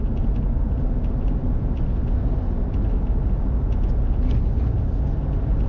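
Car interior while driving on a paved road: a steady low rumble of engine and tyre noise, with scattered faint light clicks.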